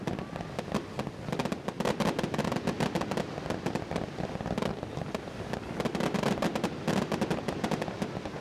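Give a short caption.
Aerial fireworks shells bursting in a rapid, continuous barrage of bangs and crackling, one burst running into the next without a pause.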